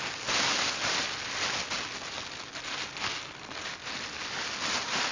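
Crinkling and rustling of plastic packaging being handled, an uneven crackly noise that comes and goes, loudest in the first couple of seconds.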